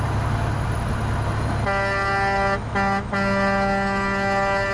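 A vehicle horn sounding one steady low note, starting about two seconds in, broken twice briefly and then held for about two seconds before cutting off. Underneath is the steady rumble of engine and road noise inside the vehicle's cab.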